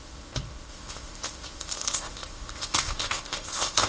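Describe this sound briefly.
A plastic trading-card pack wrapper being crinkled and torn open.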